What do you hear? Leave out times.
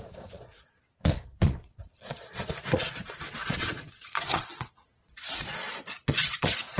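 Large kitchen knife sawing through a partly frozen trout and its backbone, in rough scraping, crunching strokes.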